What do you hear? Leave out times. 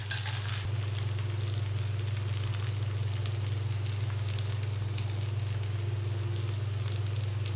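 Dosa batter sizzling on a hot dosa tawa as it is poured and spread in circles with a ladle.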